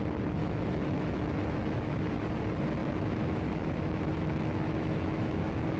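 KTM RC 390's single-cylinder engine held at high revs at about 150–160 km/h, a steady drone over heavy rushing noise as the bike slowly gains speed.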